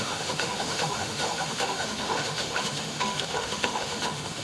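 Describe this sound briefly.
Silicone whisk stirring a butter-and-flour roux in a stainless steel saucepan: rapid light ticks and scrapes of the wires against the pan over a soft sizzle of the cooking roux.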